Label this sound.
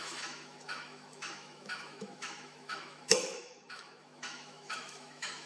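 clock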